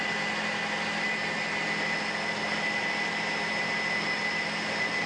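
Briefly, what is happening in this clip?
Helicopter cabin noise in flight: the engine and rotor make a loud, steady drone with a steady high whine.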